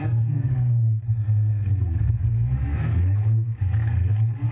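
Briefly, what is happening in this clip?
Engine of a 1997 Honda Accord demolition derby car, heard from inside the cabin: running loud and revving up and back down several times.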